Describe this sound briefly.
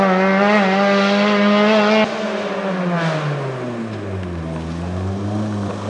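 Suzuki Swift rally car's engine driven hard on a gravel stage, its pitch climbing through each gear and dropping on upshifts and when lifting and braking for corners.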